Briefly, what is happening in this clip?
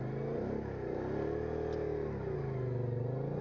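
ATV engine revving up and down under load in sand and mud.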